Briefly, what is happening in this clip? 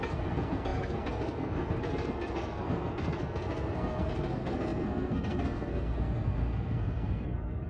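Coaches of a DEMU (diesel-electric multiple unit) train rolling past close by, wheels clattering over the rail joints in a rapid run of clicks.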